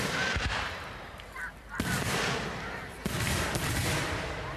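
Aerial fireworks shells bursting overhead: sharp bangs at the start, about two seconds in and just over three seconds in, each followed by a long echoing tail.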